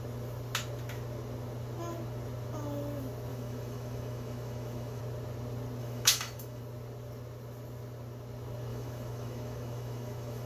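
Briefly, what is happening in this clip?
A few sharp clicks of wooden alphabet puzzle pieces being knocked and set down on a tile floor and puzzle board, over a steady low hum in the room.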